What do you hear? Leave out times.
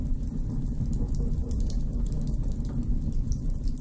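A wood campfire crackling, with many small sharp pops and snaps scattered irregularly over a low steady rumble.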